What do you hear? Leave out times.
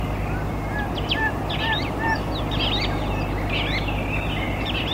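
Many small birds chirping and chattering faintly.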